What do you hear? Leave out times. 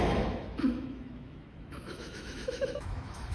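Thumps against a door.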